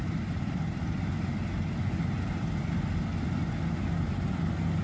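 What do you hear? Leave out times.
Claas Lexion 8900 combine harvester working through barley: the steady drone of its big six-cylinder diesel with the rushing of the threshing and cutting gear.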